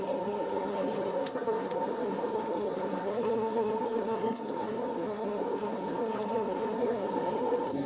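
Steady drone of a running motor with a constant whine, with a few sharp taps and scrapes as a metal bar strikes off the sand on a molding flask. The drone drops to a lower pitch near the end.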